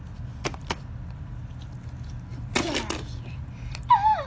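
Small plastic toys being handled on a tabletop: two light clicks, then a sharp knock a little under three seconds in, and a short falling vocal squeal near the end.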